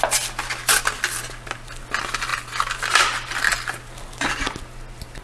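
A Hot Wheels blister pack being opened: the plastic bubble and cardboard backing card crackle and tear in a run of irregular crinkles and clicks, with one sharp snap about three seconds in.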